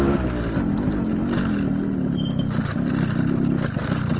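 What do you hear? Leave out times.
Yamaha RX100's two-stroke single-cylinder engine running on a rough dirt track, its pitch rising and falling with the throttle, with many short clattering knocks from the bike going over stones and ruts.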